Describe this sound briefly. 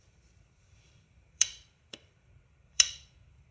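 About eight sharp metallic clicks and clinks, spaced irregularly, as a crankshaft is handled and rocked in an MBK 51 aluminium crankcase half. Its main bearing sits loose in a worn housing, which the mechanic takes to mean the crankcases are finished.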